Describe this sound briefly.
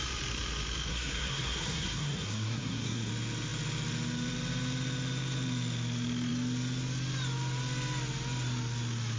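Bauer 16-inch 14.5-amp electric chainsaw cutting into a thick tree stump.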